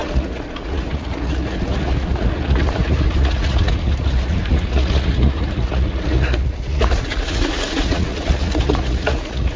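Mountain bike riding down a dirt singletrack: steady wind rush on the microphone over the noise of the tyres on dirt, with scattered clicks and rattles from the bike.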